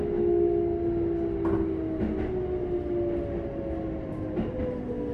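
Keikyu 600 series electric train's Toyo GTO-VVVF inverter whining from inside the car, several tones sliding slowly down in pitch over the running rumble as the train slows, with a few clicks from the wheels over the rails.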